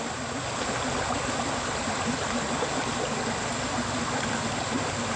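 Small stream's water flowing steadily.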